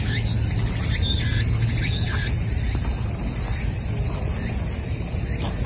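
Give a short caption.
Steady insect chorus in woodland, a continuous high-pitched hum.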